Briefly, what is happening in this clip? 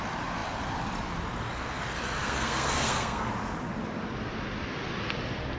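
Road traffic: cars passing by one after another over a steady low rumble.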